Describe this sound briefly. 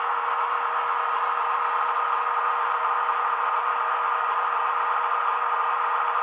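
Sound-decoder recording of a Class 70's GE PowerHaul diesel engine, played through a tiny megabass speaker in an OO-gauge model locomotive, running steadily with a constant hum and no deep bass.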